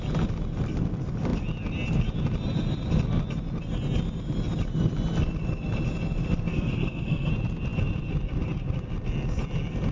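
Box truck driving: steady engine and road noise with frequent rattles and knocks, and a thin high tone that comes and goes.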